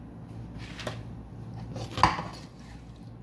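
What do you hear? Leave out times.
A slotted metal spoon clinking and scraping against a metal pot while half-cooked rice is spread level. A few separate clinks.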